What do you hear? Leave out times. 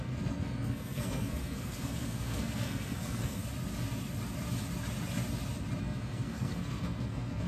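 Green beans and pork sizzling in a frying pan over a steady low hum.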